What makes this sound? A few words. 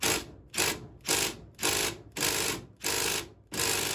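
impact driver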